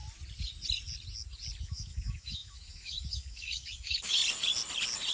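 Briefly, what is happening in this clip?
Wild swamp chorus of birds and insects.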